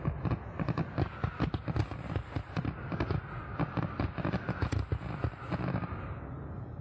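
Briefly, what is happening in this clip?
Fireworks display.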